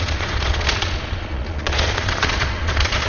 Muzeum hlavniho mesta Prahy
Cracking wooden floor at the Municipal Prague Museum. The museum was almost empty.
9 March 2008, 10:02